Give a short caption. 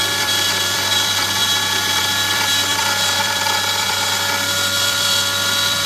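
CNC router spindle cutting through a wooden sheet with a steady whine of several tones over a constant low hum.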